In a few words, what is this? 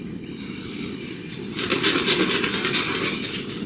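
shaving brush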